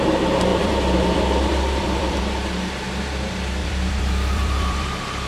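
Steady low hum of a pool circulation pump with water rushing through its pipes, an even hiss over a deep drone.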